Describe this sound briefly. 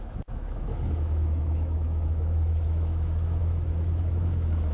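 Fishing boat underway with wind buffeting the microphone and scattered knocks.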